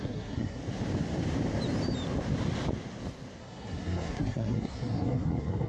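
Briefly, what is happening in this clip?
Small surf washing up the beach, with wind buffeting the microphone.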